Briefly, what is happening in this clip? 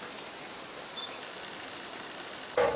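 Steady high-pitched insect chorus of crickets or cicadas in dry forest.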